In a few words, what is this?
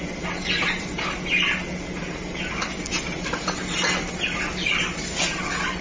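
bird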